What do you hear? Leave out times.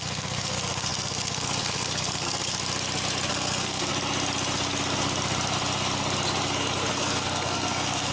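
Wheel Horse 18 hp garden tractor engine running at a steady speed as the tractor drives along.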